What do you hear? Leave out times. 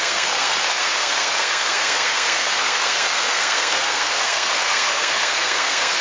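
Waterfall splashing down into its plunge pool: a steady, even hiss, bright with little low rumble.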